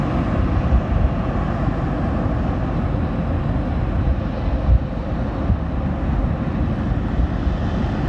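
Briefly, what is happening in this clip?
Steady rushing background noise with a faint hum through it, unchanging throughout.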